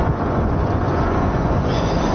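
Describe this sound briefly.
Wind buffeting the microphone and tyre noise from an electric bike coasting at about 15–20 mph.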